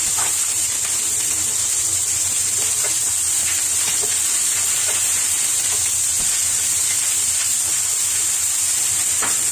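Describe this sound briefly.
Broccoli florets sizzling in hot oil in a nonstick frying pan, a steady loud hiss, with light scrapes and knocks as a wooden spatula stirs them.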